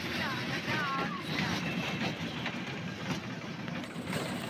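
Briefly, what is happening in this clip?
Park toy train running along its narrow-gauge track, a steady low rumble with voices over it.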